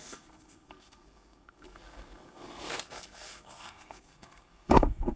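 Soft rustling and crinkling of packing inserts being pulled out of new sneakers. Near the end come two loud thumps in quick succession, the loudest sound.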